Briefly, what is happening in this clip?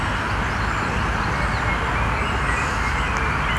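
Steady outdoor background: a low rumble and hiss with faint bird calls.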